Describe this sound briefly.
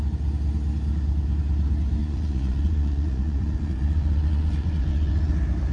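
Union Pacific diesel-electric locomotive running with a steady low engine drone as it moves away along the track.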